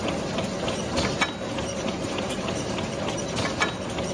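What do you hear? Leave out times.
A high-speed wet wipe folding and packing machine running.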